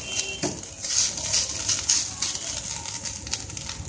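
Metal spatula stirring and scraping grated coconut as it fries in ghee in a nonstick pan, a dry rustling stroke about twice a second.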